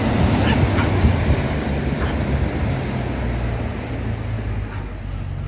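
Wind buffeting the microphone over the wash of small waves breaking on the beach. The gusting eases a little over the last few seconds.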